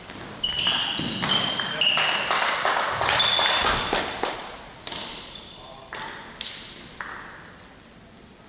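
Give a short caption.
A badminton rally: a quick run of sharp racket strikes on the shuttlecock that ring on in the large sports hall, with short high squeaks of court shoes on the floor between them.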